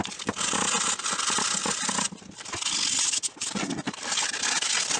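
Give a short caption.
Sandpaper rubbed by hand over the steel of old pincers: a dry, scratchy rasping in repeated uneven strokes.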